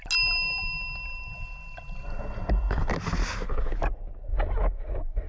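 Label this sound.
ding and water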